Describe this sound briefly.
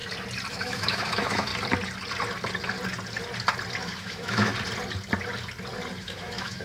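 Kitchen tap running and splashing into a metal tray as hands scrub pieces of cow's foot under the stream.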